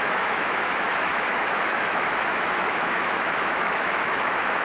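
Theater audience applauding steadily: a large crowd clapping.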